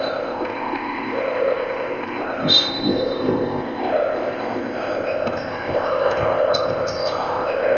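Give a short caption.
A basketball dribbled on a hardwood court during play, repeated bounces echoing in a large sports hall, with voices around the court.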